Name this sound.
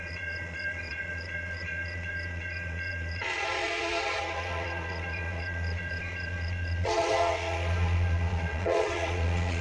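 train horn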